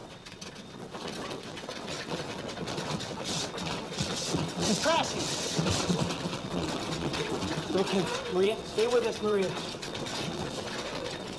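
A hospital emergency commotion: medical staff rush to a patient's bed amid clattering and bustle, with raised, indistinct voices that grow louder about four and a half seconds in and again near the end. A thin steady high tone runs underneath.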